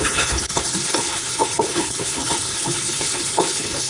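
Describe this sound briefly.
Chopped onion and garlic sizzling in hot oil in a pot, stirred with a wooden spoon.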